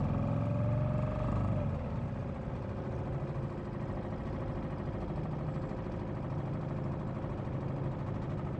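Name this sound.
outboard motor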